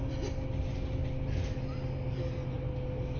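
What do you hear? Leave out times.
Cabin sound of a Solaris Urbino 12 III city bus under way: its Cummins ISB6.7 inline-six diesel makes a steady low drone. Faint whining tones from the drivetrain shift up and down in pitch as it drives.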